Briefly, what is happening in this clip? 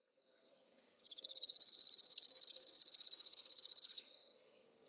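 Chipping sparrow singing: a few single high chip notes.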